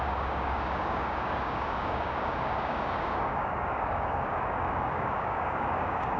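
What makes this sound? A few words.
animal call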